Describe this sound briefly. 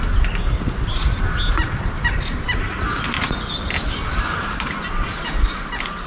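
Birds calling: short high notes that fall in pitch, repeated in runs of two or three, over wind rumbling on the microphone.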